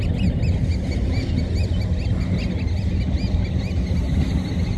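A flock of birds calling: many short, arched chirps overlapping and repeating several times a second, over a steady low rumble of boat engines out on the water.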